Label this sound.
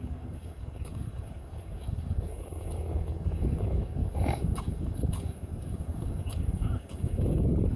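wind noise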